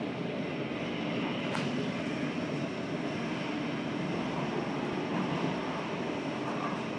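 Steady running noise inside a RET RSG3 (Bombardier Flexity Swift) light-rail car: a rumble with a faint even hum. There is a sharp click about one and a half seconds in and a lighter one near the end.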